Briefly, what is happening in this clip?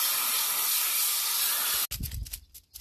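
Compressed-air blow gun hissing steadily as it blows dust out of an air filter element.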